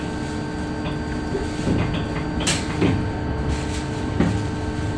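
Steady electrical hum inside an electric bus cabin, a few fixed tones at an even pitch, with several short knocks and clicks, the sharpest one about halfway through.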